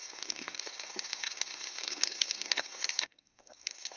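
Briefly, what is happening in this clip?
Underwater crackling over a coral reef.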